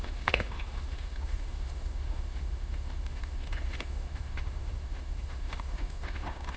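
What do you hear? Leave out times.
A person chewing mouthfuls of sirloin steak and onions close to a clip-on microphone, with irregular wet mouth clicks and smacks, over a steady low hum.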